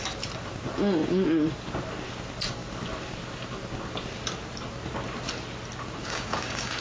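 Mouth sounds of someone eating cheese fries: scattered chewing clicks and smacks, thickest near the end, with a short hummed "mm" about a second in.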